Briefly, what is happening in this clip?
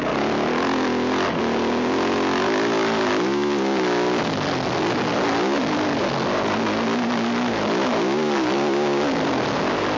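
Yamaha YZ450F four-stroke single-cylinder motocross engine, heard from a helmet camera, revving hard and dropping back over and over as the rider accelerates, shifts and rolls off around the track, with a couple of brief lulls.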